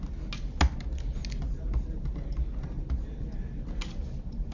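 Scattered clicks and taps of a computer keyboard and mouse, with one sharper click about half a second in, over a low steady hum.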